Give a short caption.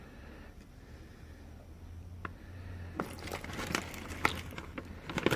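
Thin plastic packaging crinkling as a water pouch is squeezed and emptied into a self-heating meal bag.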